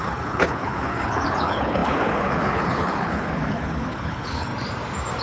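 Steady outdoor background noise, swelling a little in the middle, with a single sharp tick about half a second in and a few faint high chirps.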